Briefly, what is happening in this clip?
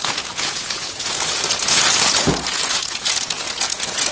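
Clear plastic bag around a pair of neoprene waders crinkling as hands handle it and lift it out of a cardboard box, with a few dull thumps.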